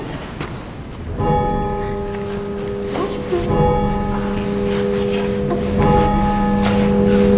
Autheuil, France - Eglise d'Autheuil
Enfants à l'intérieur de l'église, cloches, tempête à l'extérieur.